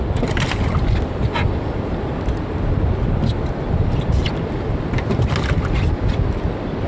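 Wind buffeting the microphone over water slapping against a small outrigger boat's hull, steady and rough, with a few sharp knocks and clicks scattered through.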